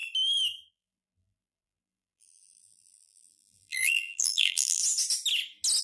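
Orange-headed thrush singing: two loud whistled phrases, a soft high twitter, then a loud, rapid run of varied notes near the end.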